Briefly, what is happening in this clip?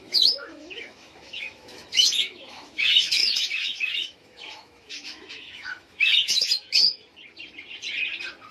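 Fischer's lovebirds chirping, in clusters of short, sharp, high-pitched calls.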